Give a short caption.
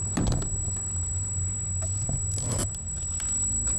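Handling noise: a few sharp knocks and rattles.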